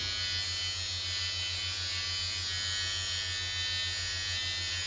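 A small battery-powered facial hair removal device buzzing steadily as it is run over the skin of a forearm.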